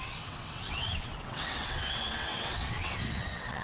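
Twin electric motors of an Arrma Felony RC car whining, the pitch rising and falling as the throttle is worked, with quick rises about a second in and again about three seconds in.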